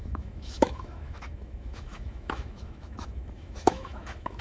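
Tennis rally: two loud, sharp racket-on-ball strikes about three seconds apart, with quieter taps and clicks from ball bounces and footsteps between them.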